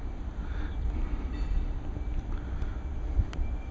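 Steady low rumble of outdoor background noise, with a sharp click about three and a half seconds in.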